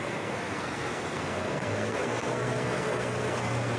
Paris, France - The restaurants street
Traveling through Paris, we made a walk into the Huchette street. It's full of tourists. Every restaurant is a tourist trap. Trafic noise into the rue Saint-Jacques, tourists talking into the rue de la Huchette, some scammers saying they are the best restaurant and at the end, trafic noise of the Boulevard Saint-Michel.